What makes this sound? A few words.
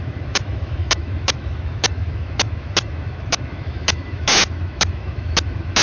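rumble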